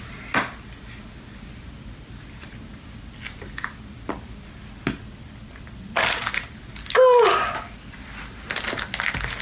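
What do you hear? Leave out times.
Shiny plastic wrapper of an L.O.L. Surprise ball being torn and peeled open by hand.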